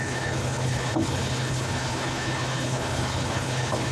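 A quiet lull with a steady low background hum, broken by one brief short sound about a second in and a faint click just before the end.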